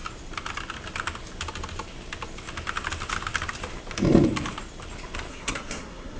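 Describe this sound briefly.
Computer keyboard being typed on, irregular runs of key clicks with short pauses, as text is entered into a CAD drawing.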